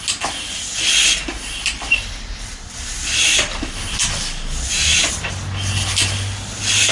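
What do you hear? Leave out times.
Hand tools and metal parts clicking, knocking and scraping at a bicycle's rear hub and frame during rear-wheel work.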